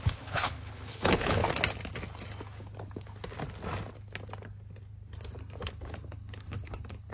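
Bag of potting soil being handled, its packaging crinkling and rustling in irregular crackles. The loudest rustling comes about a second in.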